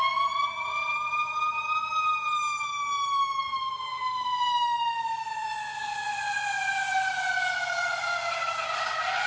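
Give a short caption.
Fire truck siren wailing.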